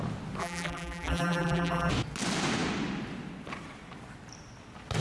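Sharp smacks of a volleyball being struck in a passing drill, three of them: about a second in, another a second later, and one near the end, each ringing out in the echo of a large gym.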